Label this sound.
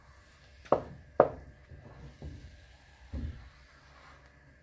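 spoon stirring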